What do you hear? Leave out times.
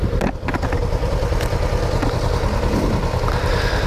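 Honda CBR400R parallel-twin engine running steadily.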